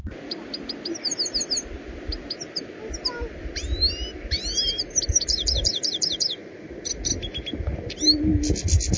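Small birds chirping and twittering in quick, repeated trills over a steady background hiss, with several birds calling at once; the sound cuts off abruptly near the end.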